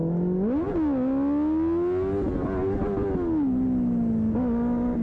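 Benelli TNT 600i inline-four superbike engine running through a loud aftermarket exhaust under hard acceleration. The revs climb sharply about half a second in, drop at a gear change, climb again, then ease off and hold steady near the end.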